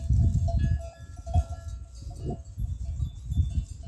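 A small livestock bell clinks faintly and repeatedly, with an uneven low rumble that is strongest about the first second.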